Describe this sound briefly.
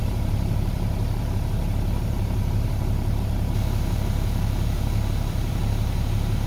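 Semi truck's diesel engine running, heard from inside the cab, under a steady hiss.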